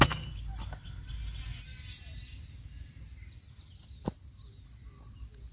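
A single sharp knock of a long digging bar driven into the soil, about a third of half a second in. Then faint open-air quiet with a few small ticks and chirps and a second, smaller click near the two-thirds mark.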